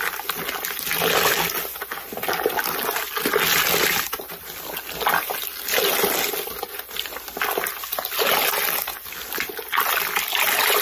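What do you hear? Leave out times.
Soaked grout sponges being squeezed by hand in a tub of sudsy rinse water.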